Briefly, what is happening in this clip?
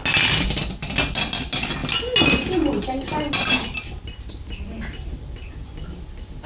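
Homemade steel rebar tire levers clinking against each other and the tiled floor as they are handled and set down.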